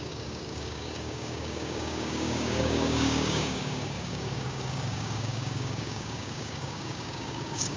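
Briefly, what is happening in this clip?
Road traffic going by close at hand.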